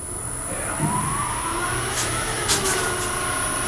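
Wood lathe's motor starting up: a whine rising in pitch about half a second in that levels off into a steady high hum as the workpiece comes up to speed, with a couple of light clicks.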